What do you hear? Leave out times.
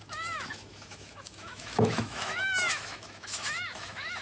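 A newborn kitten mewing: about five short, thin cries, each rising and falling in pitch.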